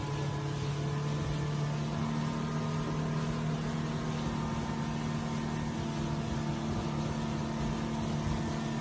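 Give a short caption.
Boat engine running steadily with the boat underway at speed, together with the rush of water and wind against the hull, heard from inside the wheelhouse.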